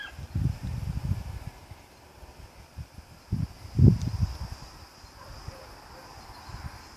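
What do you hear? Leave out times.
A pack of red and blue tick beagles giving tongue on a hare's trail.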